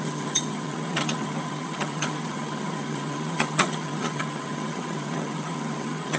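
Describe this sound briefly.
Irregular light metallic clicks and taps of hand tools working a front brake line fitting on a 2003 Volvo XC70, over a steady hum with a faint high tone.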